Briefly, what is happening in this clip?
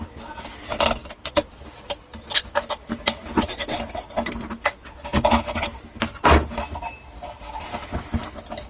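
Hands rubbing a cloth over a rusty 1940s metal bicycle lamp and taking it apart: scattered scratching and rubbing with small metal clicks and taps.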